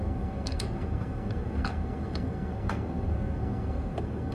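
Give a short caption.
Scattered clicks and light knocks of motorcycle wiring, connectors and battery cables being handled and fitted by hand in the frame, over a steady hum with a faint constant whine.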